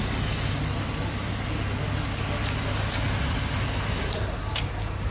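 Paper soaked in DPF cleaner burning, with a handful of sharp crackles from about two seconds in, over a steady low background rumble.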